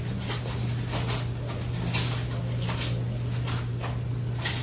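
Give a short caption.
Scattered light clicks and clinks of eating at a table.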